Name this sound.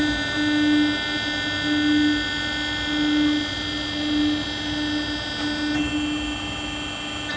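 hydraulic power unit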